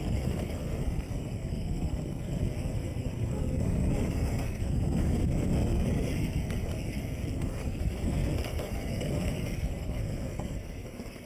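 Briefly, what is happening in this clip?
Wind buffeting a GoPro's microphone and knobby tyres rumbling over packed dirt as a mountain bike descends a flow trail.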